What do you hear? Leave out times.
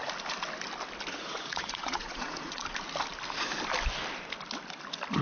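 Irregular splashing and dripping water close to the microphone as a hooked trout is brought in and handled, over a faint steady rush of river water.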